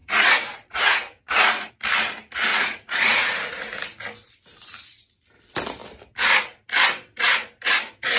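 Metal coins being slid one after another across a wooden tabletop as they are counted out of a piggy bank, a short scraping stroke about twice a second with a brief pause around the middle.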